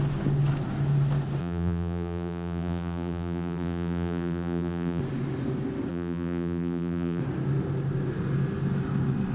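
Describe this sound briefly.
Outboard motors on fishing boats running at speed, a steady engine drone that shifts in pitch as different boats pass, over the rush of spray and wind on the microphone.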